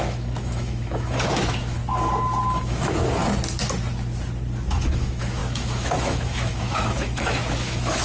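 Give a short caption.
Rustling and handling of school supplies and their bags as a plastic binder is pulled out, with scattered small clicks and knocks over a steady low hum.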